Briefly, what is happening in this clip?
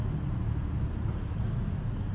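Steady road traffic on a busy multi-lane street, cars and motorbikes going by.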